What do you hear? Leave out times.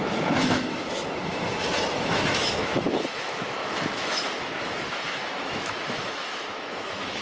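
Empty freight flat wagons rolling past, their wheels clacking over the rail joints in quick groups of beats.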